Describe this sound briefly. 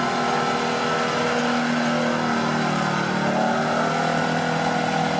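GAZ-69 jeep's engine revving hard under load as it ploughs through deep mud.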